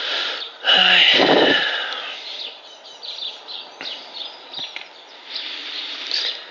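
Outdoor background noise with small birds chirping now and then, and one louder pitched call that falls in pitch, starting about half a second in and lasting about a second and a half.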